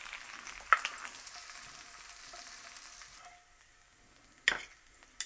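Beef burger patty sizzling in a frying pan in its own grease, with a sharp click about half a second in. The sizzle stops suddenly about two-thirds through, and a louder knock follows.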